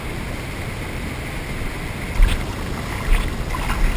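Canoe drifting on a shallow river: faint water noise against the hull, with two soft knocks a little after halfway through.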